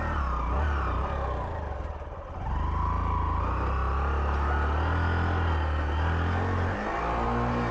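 Hero Passion motorcycle's single-cylinder engine running as the bike rides slowly along a muddy track through puddles, with a wavering whine over it. The engine dips briefly about one and a half seconds in, then runs louder and steadier.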